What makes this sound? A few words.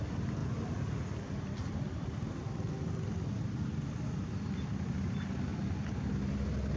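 vehicle engine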